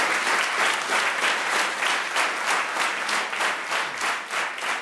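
Concert audience applauding. The dense clapping settles into rhythmic clapping in unison, about three to four claps a second, and grows fainter.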